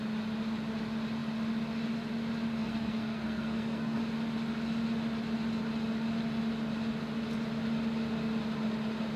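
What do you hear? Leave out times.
New Holland FR9060 forage harvester chopping standing maize through a Kemper 460 header, running together with the Fendt tractor and silage trailer alongside it, with a steady mechanical drone carrying one unchanging hum.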